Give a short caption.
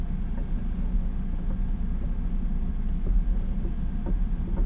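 Steady low mechanical rumble with a few faint clicks.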